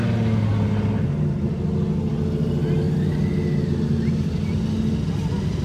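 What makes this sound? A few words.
car horn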